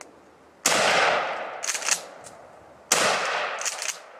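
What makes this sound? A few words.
shotgun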